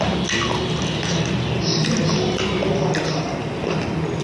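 Eating by hand: fingers working rice and curry on a steel plate, then chewing with sharp, wet mouth clicks, about five in all.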